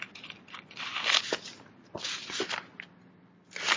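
Paper sticker sheet of dot washi stickers rustling and crinkling as it is handled and dots are picked off with tweezers. It comes in a few short bursts, with a pause of about a second near the end.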